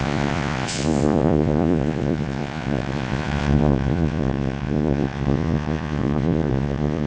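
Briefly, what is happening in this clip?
A 2006 Kenworth T600's Caterpillar C15 Acert diesel engine running steadily.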